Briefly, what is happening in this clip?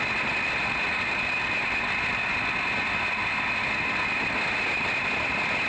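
Junior champ kart's small engine running steadily at racing speed, picked up close by an onboard camera on the kart's roll cage; the sound holds even, with no pauses or changes in pitch.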